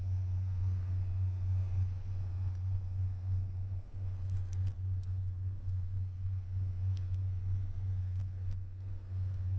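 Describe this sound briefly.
Steady low rumble of a passenger train carriage running at speed, heard from inside the coach.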